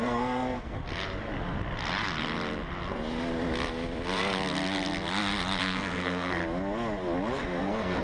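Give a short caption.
Yamaha YZ125 two-stroke single-cylinder motocross engine revving hard and rising and falling in pitch again and again as the rider accelerates, shifts and rolls off over the jumps, with a few sharp brief breaks between pulls.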